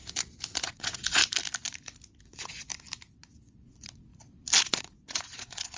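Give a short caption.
Red foil wrapper of a trading card pack torn open by hand: irregular crinkling and tearing.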